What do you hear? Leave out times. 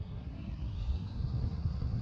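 Jet-engine-like rumble swelling steadily louder.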